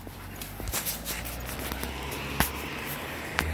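Footsteps on a concrete sidewalk at a walking pace, over a steady low rumble; one sharper step stands out a little before two and a half seconds in.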